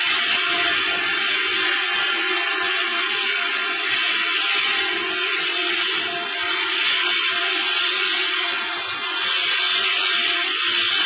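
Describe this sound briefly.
Steady mechanical whine and hiss of running machinery, a motor's even hum tones holding over a constant noise.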